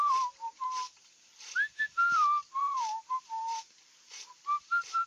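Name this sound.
whistling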